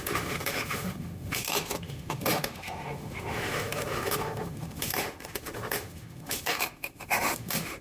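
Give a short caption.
Tech Deck fingerboard being flicked and landed on a hard counter: an irregular string of sharp clacks and taps from the board and its small wheels, with short stretches of scraping or rolling between them.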